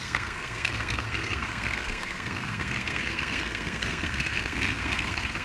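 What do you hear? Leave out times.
Small electric motor of a battery-powered toy train whirring steadily as it rolls along with its wheels rumbling, with a few light clicks.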